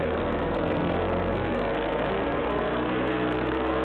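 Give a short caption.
Engine of an off-road vehicle being ridden.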